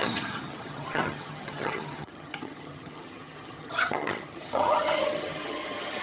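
Wooden knocks and clatter from a wooden chair frame being handled on a workbench, with one sharp knock about a second in. A few seconds later a timber beam thuds onto a bandsaw table, and the bandsaw starts up and runs with a steady whine.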